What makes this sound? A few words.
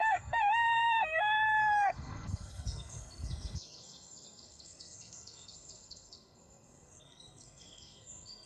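rooster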